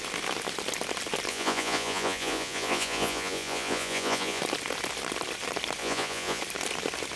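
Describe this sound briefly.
Steady rain falling on a surface: an even hiss with a dense scatter of separate drop impacts, unchanging throughout.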